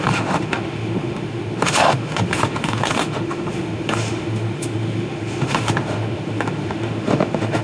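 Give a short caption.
Handling sounds of a cardboard figure box: scattered taps and scrapes.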